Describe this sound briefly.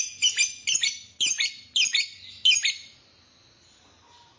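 Lovebird calling: a couple of sharp chirps.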